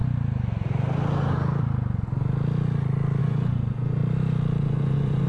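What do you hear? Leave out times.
Honda Grom's 125 cc single-cylinder four-stroke engine running under way, with wind noise around the rider's helmet. The engine note dips briefly a few times as the throttle eases off.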